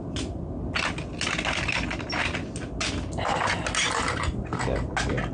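Toy train tenders being handled: plastic clicks, rattles and rustles as they are pulled apart, picked up and moved about on the floor, busiest in the middle.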